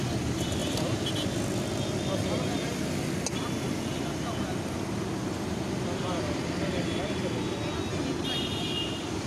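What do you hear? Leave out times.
Busy roadside street ambience: steady traffic noise with short vehicle horn toots now and then, and indistinct background voices.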